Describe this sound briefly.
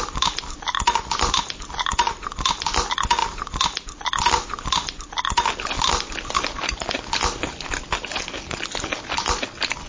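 Close-miked mukbang eating sounds: rapid, crunchy biting and chewing.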